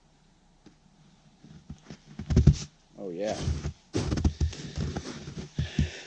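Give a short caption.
A horseshoe (tinder) fungus being worked loose from a tree trunk by hand: scattered faint clicks.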